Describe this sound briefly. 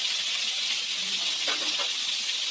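A pot of mung bean soup boiling hard on the stove with a steady hiss. The beans are being cooked down so the soup thickens.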